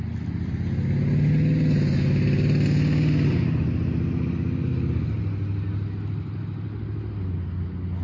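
Motor vehicle engine running, a steady low hum that swells to its loudest about one and a half to three seconds in and then fades, as a vehicle passing by.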